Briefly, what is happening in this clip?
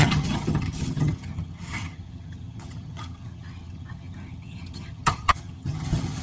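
Handling noises: plastic packaging crinkling and rustling.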